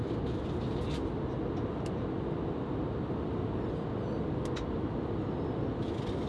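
Steady airliner cabin noise in flight: a dense, even low rush from the engines and airflow, with a few faint clicks.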